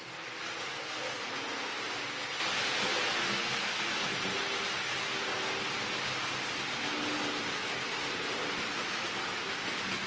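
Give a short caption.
Märklin HO three-rail model trains running on metal track.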